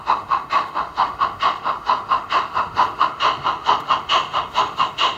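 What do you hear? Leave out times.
Märklin HO model steam locomotive running.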